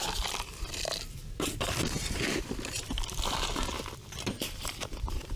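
Coarse, lumpy soil being scooped with a metal hand trowel from a plastic bucket and packed into a small plastic pot by hand: crunching, scraping and rustling of earth and plastic, with a few sharp knocks, the loudest about one and a half seconds in.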